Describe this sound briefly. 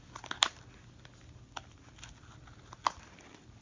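Scissors snipping and crunching through a knife's plastic and card packaging: scattered sharp snips and crinkles.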